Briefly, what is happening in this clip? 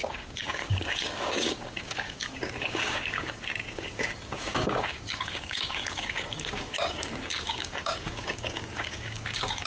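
Metal spoon and fork clinking and scraping against a glass bowl of meatballs, rice and broth, in irregular clicks, with close-miked chewing between them.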